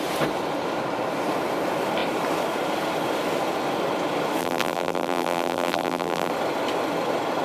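Steady noise inside a car cabin as the car rolls slowly up a drive-through lane, with a few faint clicks.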